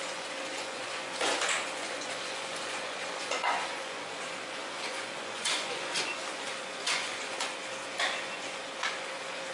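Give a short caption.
Sharp clinks and knocks of knives and metal tools during fish cutting.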